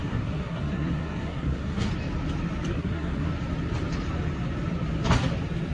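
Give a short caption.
Heavy machinery engines running steadily.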